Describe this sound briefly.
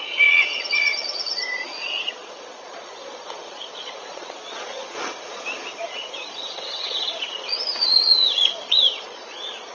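Wild birds calling and singing over a faint steady outdoor background.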